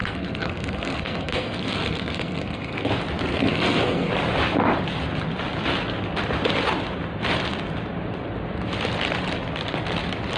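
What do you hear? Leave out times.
Clear plastic wrapping crinkling and crackling as it is handled, in irregular sharp crackles.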